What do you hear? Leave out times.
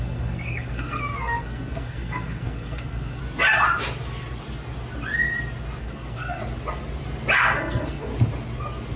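Young puppies whining and yipping in short high-pitched cries.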